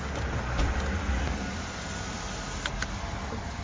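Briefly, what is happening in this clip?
Steady low rumble of a car, heard from inside its cabin.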